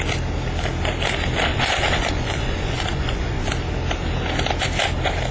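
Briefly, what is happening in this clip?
Plastic layers of a 4x4x4 Rubik's Revenge cube turning through an algorithm, irregular clicks and clacks over a steady low hum.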